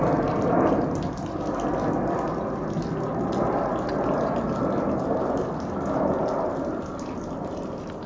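Jet airliner flying low overhead: the steady rushing roar of its engines, with a faint hum of engine tones in it.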